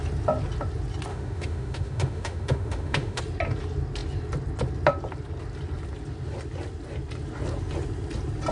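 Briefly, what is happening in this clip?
Chicken pieces and frozen peas sizzling as they fry in an aluminium pot, stirred with a wooden spoon that scrapes and knocks against the pot in many quick clicks.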